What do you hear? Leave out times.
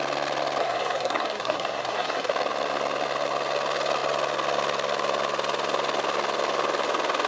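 Eurocopter AS350 Squirrel helicopter hovering low, its rotor and single turbine engine running steadily with a thin high whine over the rotor noise.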